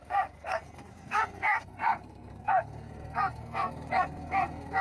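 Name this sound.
dog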